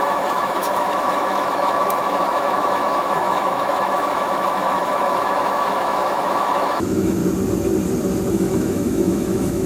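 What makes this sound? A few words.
machine hum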